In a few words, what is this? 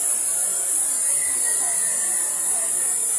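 buzz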